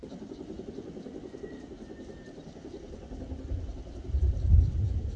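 Union Pacific diesel locomotive approaching, its engine running with a fast, even pulse and growing louder, with a heavy low rumble swelling from about four seconds in.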